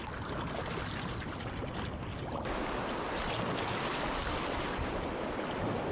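Kayaks being paddled on river water: water sloshing and splashing around the hulls and paddle blades, with wind noise on the microphone. The rushing gets louder and brighter about two and a half seconds in.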